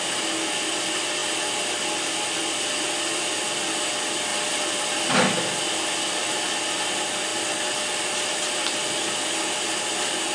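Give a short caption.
Ammco bench brake lathe running a slow finishing cut on a brake rotor: a steady mechanical whir from the motor and spinning rotor with several steady tones.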